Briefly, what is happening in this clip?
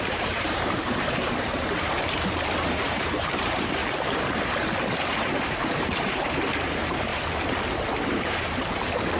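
Fast, shallow stream rushing steadily, with rubber boots sloshing through the water as someone wades.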